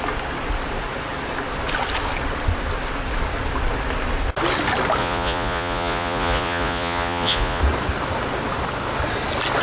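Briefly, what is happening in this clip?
Shallow stream running over rocks.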